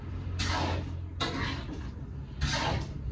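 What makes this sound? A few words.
spatula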